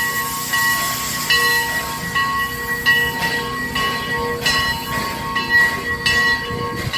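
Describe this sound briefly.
Steam locomotive with steam up, hissing with a steady multi-tone whine and faint regular ticking while it is slowly turned on a turntable.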